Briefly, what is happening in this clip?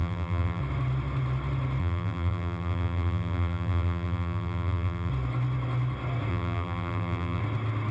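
Loud, close sound of an International 1066 pulling tractor's diesel engine running steadily at low speed.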